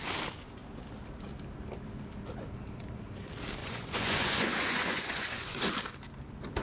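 A bag of ice being handled and emptied into a cooler of fish: plastic rustling, then a rush of rattling ice about four seconds in, with a couple of sharp knocks near the end, over a steady low rumble.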